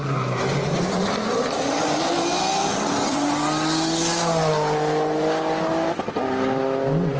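Audi Coupe quattro drag car with a twin-turbo 2.7-litre V6 launching and accelerating hard, its engine note rising in pitch. It is loudest about four and a half seconds in, then falls back after a gear change and runs at a steady pitch.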